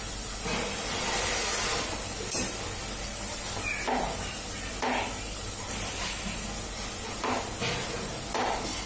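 Kitchen knife cutting potatoes on a cutting board: about seven irregular sharp knocks, the loudest near the end, over a steady low sizzle of onions frying in oil.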